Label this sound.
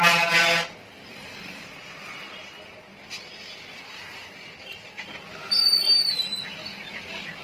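car horn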